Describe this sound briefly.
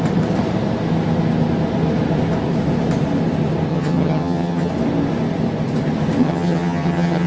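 Scania-chassis Wright Solar single-deck bus heard from inside the passenger saloon while under way: steady engine drone with road noise, and a few short knocks and rattles from the body.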